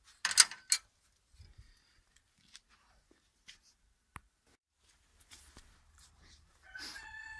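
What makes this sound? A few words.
rooster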